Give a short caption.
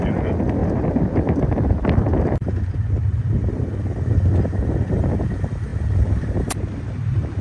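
A vehicle engine running steadily at low revs.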